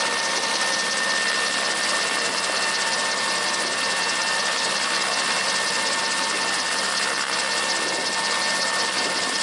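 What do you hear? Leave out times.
Brantly B-2B helicopter's Lycoming four-cylinder piston engine running steadily at low power while the main and tail rotors turn slowly during start-up, with a steady high whine over the engine.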